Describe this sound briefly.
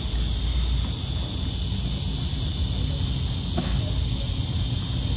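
Steady high-pitched insect chorus over a low rumble.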